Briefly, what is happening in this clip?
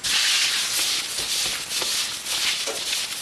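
Hands dragging a ball of damp bread dough across a floured tile countertop in quick repeated strokes, a dry rubbing and scuffing. The friction against the tile tightens the dough round's bottom seam as it is shaped into a loaf.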